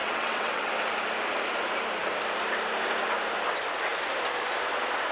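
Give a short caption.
Heavy logging machinery running: a steady, dense mechanical din.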